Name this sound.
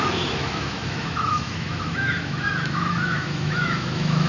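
bird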